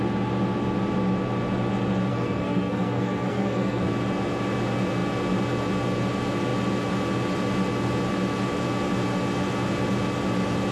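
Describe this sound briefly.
Woodworking jointer and dust collector running with a steady, loud machine hum.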